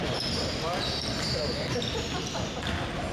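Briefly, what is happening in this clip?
Sounds of a live basketball game in a large gym: the ball bouncing on the hardwood floor and sharp knocks of play, with players' voices calling out, echoing in the hall.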